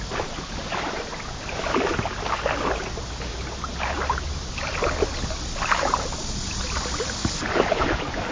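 Footsteps splashing irregularly through shallow river water as a kayak is waded and towed upstream on a strap.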